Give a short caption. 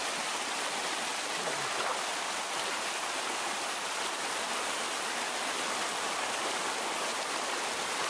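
Muddy brown floodwater rushing over loose stones down a lane that has become a torrent: a steady, even rush of water with no let-up.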